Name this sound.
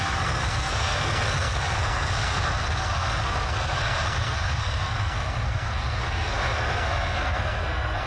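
jet aircraft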